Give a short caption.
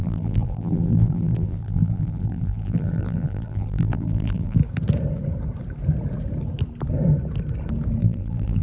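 Muffled water sound picked up by a phone sealed in a waterproof pouch while snorkeling: a constant low rumble of water with scattered clicks and knocks from handling.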